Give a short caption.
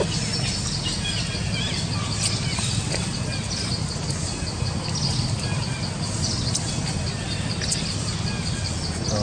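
Outdoor wildlife ambience: a steady low rumble under an insect's fast, evenly pulsing high-pitched trill, with scattered short bird chirps and a few faint clicks.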